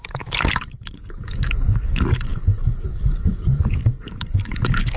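Sea water heard through a submerged waterproof action camera: a splash about half a second in, then a deep, muffled underwater rumble with irregular thumps and bubbling clicks.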